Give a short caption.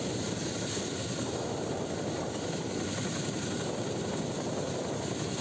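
Boeing Vertol 234 Chinook tandem-rotor helicopter running on the ground, its twin turboshaft engines and two rotors turning with a steady, loud noise.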